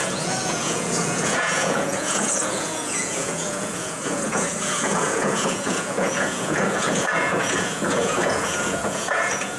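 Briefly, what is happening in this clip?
Crown stand-up reach truck working in a warehouse aisle: steady mechanical noise from its electric drive and hydraulics, with frequent knocks and rattles and a wavering whine.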